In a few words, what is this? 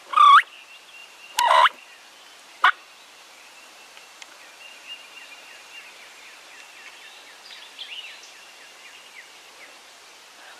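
wild turkey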